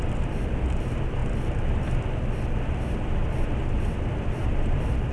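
Steady drone of a semi-trailer truck's engine with tyre and road noise at highway cruising speed, heard from inside the cab.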